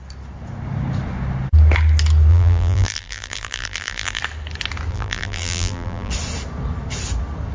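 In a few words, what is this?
spray can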